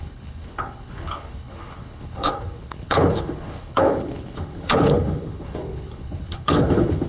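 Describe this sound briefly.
Sharp metallic clicks as wire spade connectors are pried off the washer motor switch's terminals with a flat-blade screwdriver, with light handling of the wires in between.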